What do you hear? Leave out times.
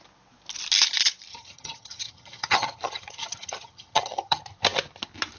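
Kitchen food-prep handling sounds: clinks and knocks of a glass bowl and utensils on a stone countertop, and the rapid whirring rattle of a pull-cord hand chopper mincing vegetables.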